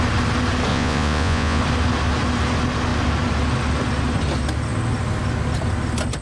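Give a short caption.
Car running.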